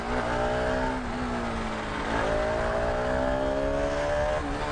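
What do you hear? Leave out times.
Motorcycle engine heard from the rider's seat while riding, its note rising and falling several times as the bike accelerates and eases off, over a steady low rumble and road noise.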